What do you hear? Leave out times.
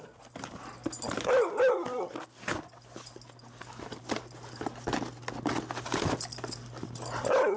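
A dog barking in short bursts.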